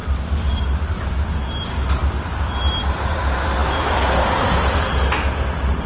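Container wagons of a freight train rolling past: a steady low rumble of wheels on rail, with brief high squeaks about once a second and a swell of rushing noise near the middle.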